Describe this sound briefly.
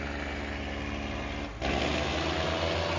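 Diesel train engine idling.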